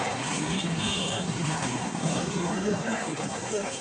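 Busy street hubbub: crowd voices over a steady motor-vehicle hum, with a short double horn beep about a second in.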